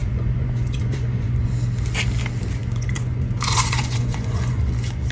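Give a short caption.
Biting into and chewing crispy fried chicken, the breaded coating crunching in scattered crackles.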